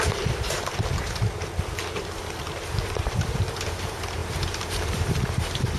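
Footsteps on a grass lawn, soft irregular thumps with a few faint clicks, picked up by a hand-held camera's microphone while walking.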